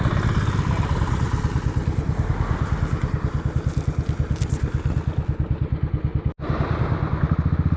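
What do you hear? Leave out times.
Royal Enfield Classic 350's single-cylinder engine running with an even, rapid exhaust beat while riding.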